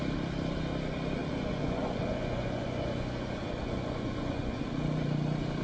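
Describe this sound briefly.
Yamaha WR250R's single-cylinder four-stroke engine running while the bike is ridden off-road. The engine note holds steady for stretches and shifts pitch a few times as the throttle changes.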